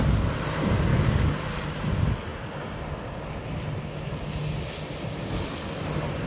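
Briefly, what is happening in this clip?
Wind buffeting the microphone over choppy water.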